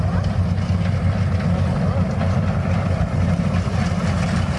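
Farm tractor engine idling steadily beside the grain trailer, a constant low hum.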